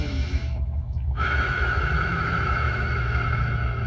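A man breathing deeply, as in breath work: a breath ending about half a second in, then after a short pause a long, steady breath of about three seconds.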